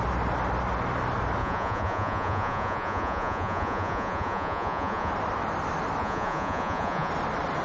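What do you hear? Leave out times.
City street traffic: a steady wash of car and bus engines and tyre noise, with the low hum of idling or passing heavy vehicles coming and going.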